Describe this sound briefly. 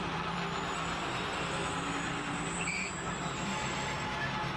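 Intermodal freight train's container and trailer cars rolling past: a loud, steady rumble and clatter of steel wheels on rail, with a thin high whine over it.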